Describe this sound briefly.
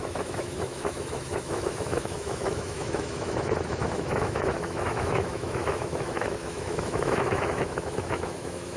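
Wind rushing and buffeting over the microphone of a camera carried on a motorcycle at motorway speed, with the bike's engine and road noise running steadily beneath.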